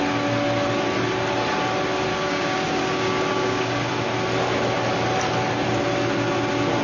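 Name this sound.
workshop hum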